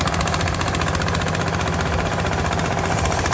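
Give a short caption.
Small single-cylinder diesel engine running steadily, driving a portable rice thresher by a flat belt, with the threshing drum spinning as rice stalks are fed into it.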